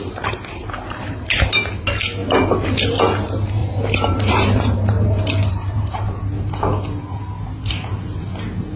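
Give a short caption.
A baby macaque chewing and biting food.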